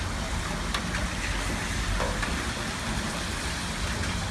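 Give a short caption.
Steady rain falling, with a low rumble underneath.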